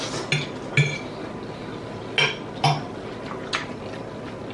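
A fork clinking and scraping against a plate: about five short, sharp clinks, the loudest two coming close together about halfway through.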